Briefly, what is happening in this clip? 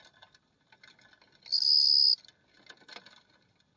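Cricket calling.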